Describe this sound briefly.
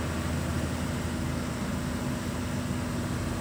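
Truck's diesel engine running steadily while driving at road speed, an even drone with a constant tone, mixed with tyre and wind noise.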